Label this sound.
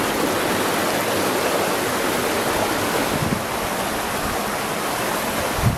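stream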